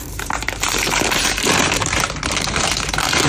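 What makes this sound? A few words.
paper bag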